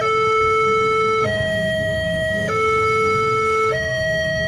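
Railway level-crossing warning alarm sounding a steady two-tone signal, switching between a lower and a higher tone about every 1.2 seconds: the crossing is closed for an approaching train. A low rumble runs underneath.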